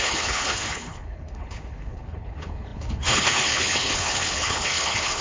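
Power ratchet running in two bursts, the first stopping about a second in and the second starting a little after three seconds, spinning bolts loose.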